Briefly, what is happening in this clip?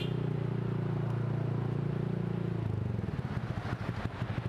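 Honda Vario 150 scooter's single-cylinder four-stroke engine running through an F2Racing CL Long aftermarket exhaust while riding, its note rising and falling with the throttle.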